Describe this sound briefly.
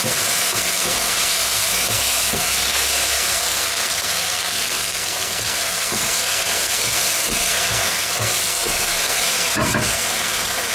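Diced vegetables and tomato paste sizzling hard in a frying pan as a wooden spatula stirs and scrapes through them.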